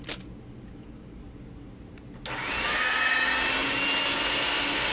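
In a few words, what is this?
electric motor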